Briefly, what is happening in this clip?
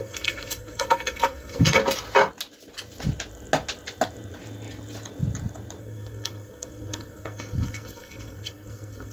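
Hands handling a plastic Bluetooth speaker's casing: irregular clicks, taps and knocks.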